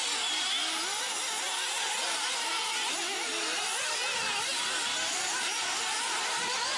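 Several nitro RC buggy engines running at high revs, their pitches rising and falling and overlapping as the cars accelerate and slow through the track.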